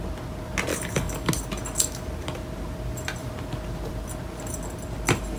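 A kitten playing with a wand-toy lure on carpet: a quick run of light taps and rattles as it pounces, between about a half and two seconds in, then one sharper knock near the end as it leaps at a cardboard scratcher. A faint steady hum lies underneath.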